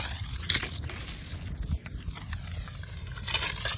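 Dry leaves and twigs crackling and rustling as they burn in a small open cooking fire, with scattered sharp snaps.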